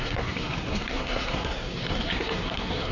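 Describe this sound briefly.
Bicycle ride: tyres rolling over a rough, gritty surface, with a steady hiss full of small crackles and clicks, and wind buffeting the microphone in low gusts.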